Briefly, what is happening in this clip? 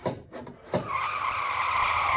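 A run of quick, irregular ticks.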